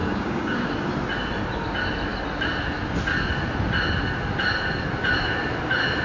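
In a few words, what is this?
locomotive bell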